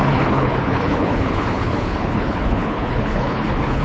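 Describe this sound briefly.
Road traffic passing along the street.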